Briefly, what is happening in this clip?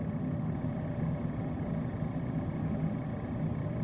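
Steady low rumble and hum that does not change.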